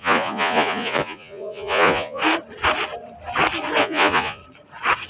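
Footsteps scuffing on gritty dirt ground, about one step a second.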